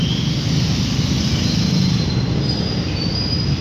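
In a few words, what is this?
ambience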